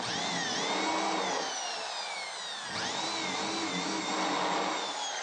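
Handheld corded electric drill running its bit into a wooden chair frame's corner brace. The motor whine starts sharply and sags in pitch as the bit bites. A little past two and a half seconds in it picks up speed again, then slows once more under load.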